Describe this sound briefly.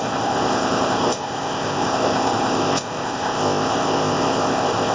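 Steady whir of fans with a constant humming tone, and a few light clicks from battery tray hardware and connectors being handled.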